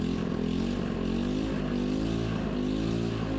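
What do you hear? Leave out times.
Small single-cylinder four-stroke mini bike engine running on a piston whose crack has been patched with epoxy.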